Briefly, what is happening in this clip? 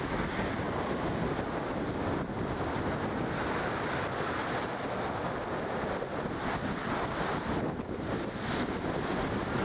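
Rough storm sea surging and churning against a sea wall in a steady, unbroken rush of surf, with strong wind buffeting the microphone.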